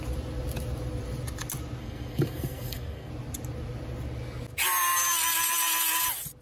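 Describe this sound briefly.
A handheld rotary grinding tool running with a steady hum as it grinds the staked ends of a Rochester Quadrajet's throttle-blade screws.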